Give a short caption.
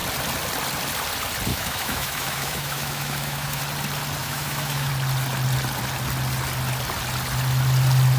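Small garden waterfall running: water spilling over a flat stone ledge into a shallow pebble basin, a steady splashing trickle.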